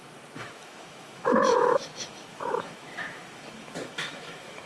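A cat mews once, short and loud, about one and a half seconds in, then a quieter mew, with a few faint ticks near the end.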